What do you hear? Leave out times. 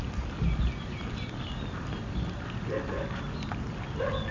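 A crowd of cats eating rice from a metal bowl: continuous chewing, lapping and jostling.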